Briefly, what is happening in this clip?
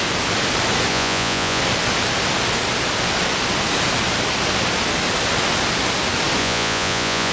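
Steady hiss of static from an SDRplay RSP1 software-defined radio in AM mode on an idle aircraft-band channel: the dead air between air traffic control transmissions, with no signal being received.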